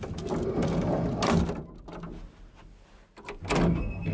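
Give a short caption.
Collapsible metal lattice gates of an old gated lift being drawn shut, rattling and clanking.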